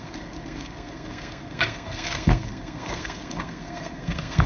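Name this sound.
plastic wrap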